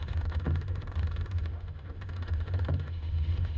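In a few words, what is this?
winch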